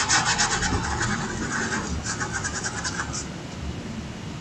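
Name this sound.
paintbrush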